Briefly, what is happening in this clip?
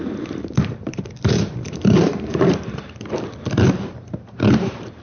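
A cardboard parcel being cut open with a folding knife: the blade slits and tears the packing tape, and the cardboard scrapes and crinkles. Irregular sharp knocks and scrapes come as the box is handled.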